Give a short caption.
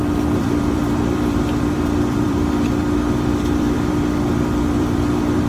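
A steady mechanical hum with several fixed tones, like a motor running without change.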